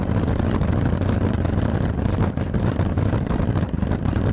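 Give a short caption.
Wind rushing over the microphone of a bicycle-mounted action camera, with the bicycle's tyres rolling on pavement.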